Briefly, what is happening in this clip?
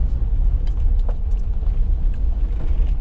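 Suzuki Jimny driving along a rough lane: a steady low engine and road rumble, with scattered short knocks and rattles from the bumps.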